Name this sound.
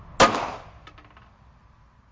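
pistol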